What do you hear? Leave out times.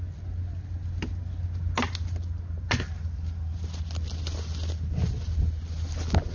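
A large L6-steel chopping knife (KRM Bamboo, 10-inch) hacking into green saplings and branches.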